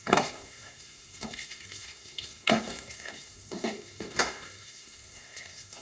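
Steel ladle stirring hot sesame oil in a stainless steel bowl, knocking and scraping against the sides about five times, over a faint sizzle of the oil frothing with black babul bark powder cooking in it.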